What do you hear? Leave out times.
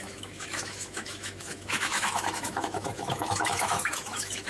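New Zealand mussel shells rubbed hard against each other in rubber-gloved hands over a basin of water: rough shell-on-shell scraping and clacking with small drips and splashes. This is the scrub that cleans fouling off the shells before cooking.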